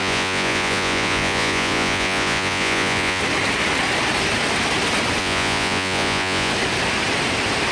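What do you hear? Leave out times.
Pea-sized hail falling steadily: a dense, even hiss of countless tiny pellet impacts that does not let up.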